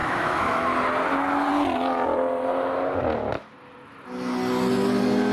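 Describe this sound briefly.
Performance road cars driven hard past the trackside through a bend, engines revving with pitch rising and falling as each one passes.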